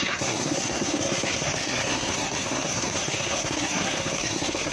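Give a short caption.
Homemade table circular saw ripping coconut-palm wood into boards: the machine runs steadily while the spinning blade cuts lengthwise through the log.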